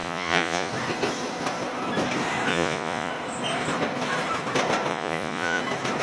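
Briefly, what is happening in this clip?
Car body-shop assembly line machinery: a steady clatter of metallic clanks and knocks with brief high whines, from welding robots and conveyors moving car bodies.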